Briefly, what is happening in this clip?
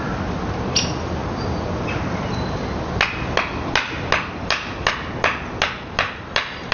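Wooden stakes being hammered into the ground with an axe.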